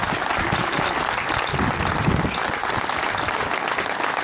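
Crowd applauding, many hands clapping in a steady patter.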